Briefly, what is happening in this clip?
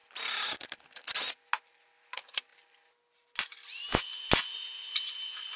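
Steel nuts clinking and rattling as they are handled in a plastic parts bin.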